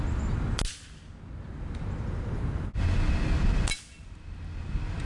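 Two shots from a Gamo Big Cat 1200 break-barrel spring-piston air rifle, about three seconds apart, each a single sharp crack. The pellets strike the screen of an old CRT television.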